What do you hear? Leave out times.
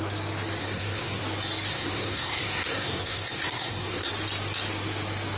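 A thick block of Kagoshima A5 wagyu sizzling as it sears on a hot steel teppanyaki griddle.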